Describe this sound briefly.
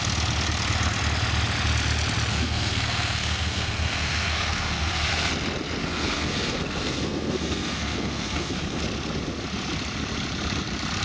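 Propeller-driven piston engines of Van's RV homebuilt planes running steadily at low taxi power as the planes roll past one after another.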